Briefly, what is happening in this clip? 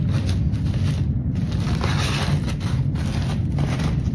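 Foil sandwich wrapper crinkling and tearing as it is peeled open by hand, a run of irregular crackles.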